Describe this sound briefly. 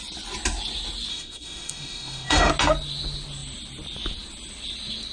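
A metal frying pan knocking against a steel plate.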